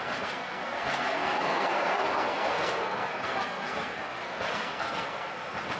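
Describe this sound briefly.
Freight train of tank wagons hauled by a Škoda 31E electric locomotive passing close at speed.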